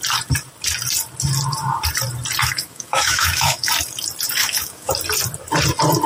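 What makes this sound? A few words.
food stirring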